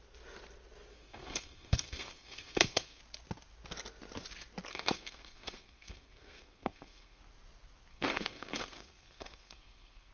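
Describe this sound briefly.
Footsteps crunching over the stones, gravel and dry leaves of a dry streambed.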